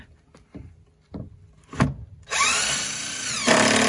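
Power drill driving a long screw through a shed board into the framing: a sharp knock about two seconds in, then the motor whines up in pitch, settles, and runs louder near the end as the screw drives home.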